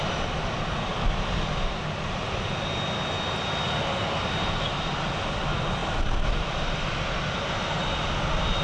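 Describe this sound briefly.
Jet airliner engines running at idle: a steady rumble with a high thin whine.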